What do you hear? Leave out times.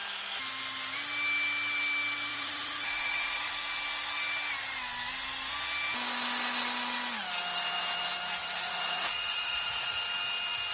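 Cordless drill spinning a three-stone cylinder hone inside an oiled cast-iron engine bore: a steady motor whine whose pitch steps up and down as the load and trigger change, over the hiss of the stones on the bore wall. The hone is set for a light pass, just enough to break the glaze for new piston rings.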